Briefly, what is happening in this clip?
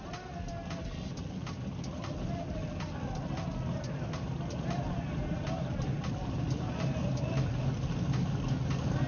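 Drag race car engines revving at high rpm, rising and holding pitch.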